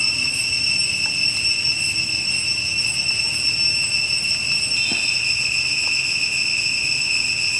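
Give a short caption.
Insects calling in a steady high-pitched drone that keeps on without a break.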